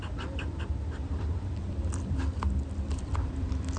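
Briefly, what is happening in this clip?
Small dog sniffing at a hand close to the microphone: faint snuffles and soft clicks.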